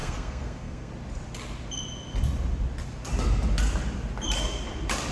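Badminton rackets striking shuttlecocks in sharp cracks at irregular intervals, with sneakers squeaking twice on the hardwood gym floor and thudding footfalls.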